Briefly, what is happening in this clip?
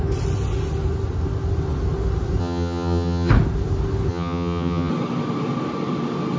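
Paint spray gun hissing steadily with a faint high whistle as base coat is sprayed, over the hum of the booth's ventilation.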